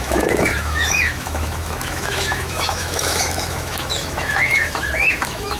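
Indian ringneck parrots giving short, arched chirps, a couple of them near the end, with a brief flutter of wings about half a second in.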